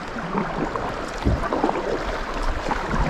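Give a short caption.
Fast river water rushing and lapping against a plastic kayak hull as it drifts downstream, with scattered small splashes and knocks.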